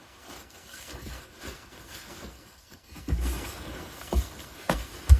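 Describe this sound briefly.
A person handling a backpack and moving about: rustling of clothing and pack fabric, with footsteps and several sharp knocks.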